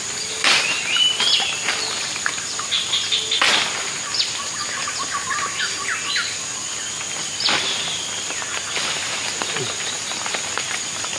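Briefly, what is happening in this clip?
Insects buzzing in a steady high-pitched drone over a swamp-forest background.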